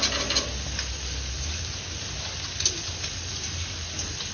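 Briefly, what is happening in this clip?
Bacon sizzling on a barbecue: a steady hiss of frying fat.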